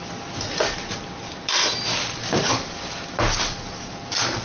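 Several separate sharp clinks and clatters of small hard objects, such as tools or parts, being handled. The loudest comes about one and a half seconds in, and a faint steady hum runs underneath.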